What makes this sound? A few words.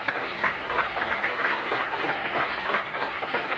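audience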